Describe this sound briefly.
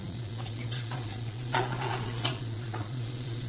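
Food sizzling on a hot teppanyaki flat-top griddle, a steady frying hiss over a constant low hum.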